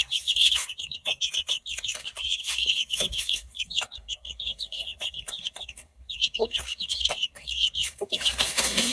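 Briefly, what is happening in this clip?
Newly hatched Índio game-fowl chicks peeping continuously in rapid, high, short chirps, over a mother hen's low clucks and scattered ticks and knocks from pecking on the floor.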